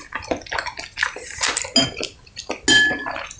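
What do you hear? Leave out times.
Close-up eating sounds: a metal spoon clinking and scraping against a glass soup bowl in scattered short clicks, with soup being sipped from the spoon and chewed.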